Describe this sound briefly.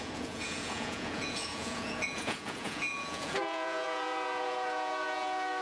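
Lead SD40-2 diesel locomotive's multi-chime air horn sounding long, long, short, long, the standard warning for a grade crossing, as the freight train approaches.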